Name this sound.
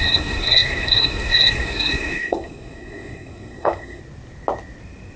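cricket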